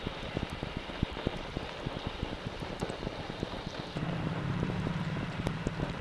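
Loud, steady crackling noise with many small clicks. A low steady hum joins about four seconds in.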